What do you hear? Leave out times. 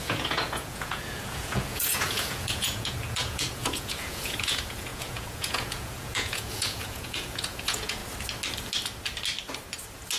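Irregular metallic clicks and clinks as a T-handle hex key loosens and re-tightens the screws of a lathe's parting blade holder and the blade is slid further out, over a faint low hum.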